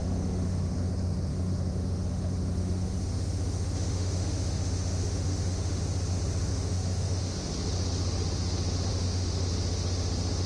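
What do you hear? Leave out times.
Tractor diesel engine running steadily under load, with a hiss of shelled corn pouring into a wagon.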